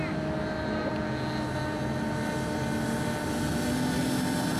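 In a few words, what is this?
model airplane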